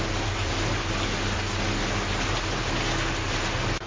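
Wind buffeting the camera microphone: a steady rushing noise with a faint low hum underneath, cutting off abruptly near the end.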